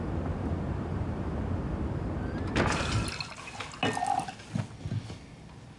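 Low, steady street ambience, then, from about halfway through, wine being poured from a bottle into glasses, with several light clinks of glass.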